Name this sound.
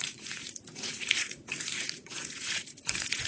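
hand mixing food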